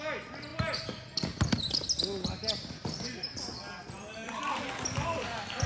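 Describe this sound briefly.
A basketball bouncing on an indoor court during a game, with many sharp knocks, mixed with indistinct voices of players and onlookers echoing in the gym.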